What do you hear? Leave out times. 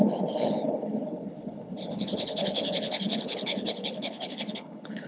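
Felt-tip marker scratching across kraft paper in fast back-and-forth shading strokes.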